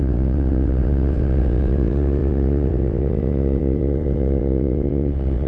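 Kawasaki Z900 inline-four engine pulling in gear, its pitch climbing steadily for a few seconds, then dropping off suddenly as the throttle is shut about five seconds in, over a steady low rumble of riding noise.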